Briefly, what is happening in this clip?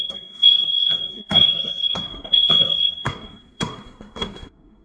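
A kitchen smoke alarm goes off with a run of high, shrill beeps at one pitch, set off by cooking, while a towel is swished at it in loud whooshing strokes.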